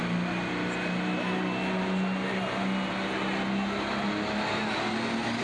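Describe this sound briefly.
Turbocharged diesel engine of a Prostock pulling tractor running flat out under load on a full pull.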